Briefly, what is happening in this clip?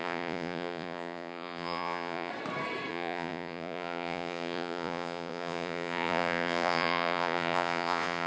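Basketball dribbled on a hardwood gym floor, with repeated bounces and sneaker squeaks during a game, under voices chattering in a large echoing gym.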